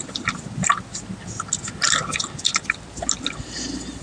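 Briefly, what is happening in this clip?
Close-miked bubble gum chewing.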